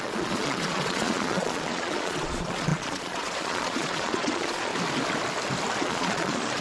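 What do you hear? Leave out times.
Fast river current rushing and churning steadily, with whitewater splashing close to the microphone.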